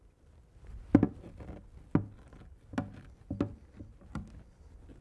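Dull, repeated thumps of a metal tamper pressing salted shredded cabbage down in a large plastic container, about five strokes starting about a second in. The cabbage is being packed to draw out its juices for sauerkraut.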